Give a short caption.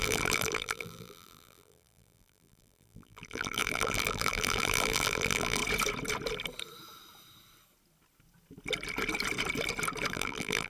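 Scuba diver breathing underwater through a regulator.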